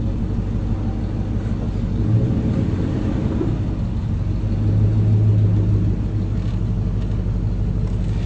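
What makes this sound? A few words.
power wheelchair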